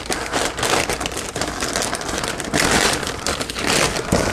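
Clear plastic packaging bag crinkling and crackling as hands unwrap a folded fabric pet carrier, with a few louder crackles about three seconds in.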